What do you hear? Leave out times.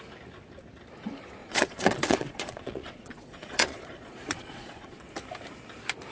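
Scattered light knocks and clicks of a kingfish and fishing rod being handled in a small dinghy.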